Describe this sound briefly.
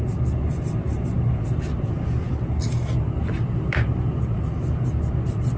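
Dauber brushes rubbing stain onto leather sole and heel pieces, a light scratchy scrubbing, over a steady low hum; a few sharp clicks.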